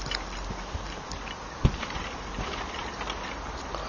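Soft knocks from a backyard trampoline as people move and bounce on it, with one louder dull thud about two seconds in.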